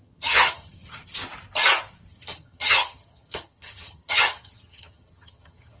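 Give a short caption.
Mason's trowel scraping cement mortar on concrete hollow blocks.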